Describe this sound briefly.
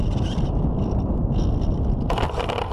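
Model aeroplane rolling across a grass field, heard from on board as a loud, steady rumble of wind and bumping wheels.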